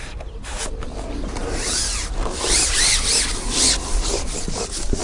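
Carbon fishing pole being shipped out, its sections sliding and rubbing through the angler's hands: a rough rubbing hiss that gets louder about one and a half seconds in.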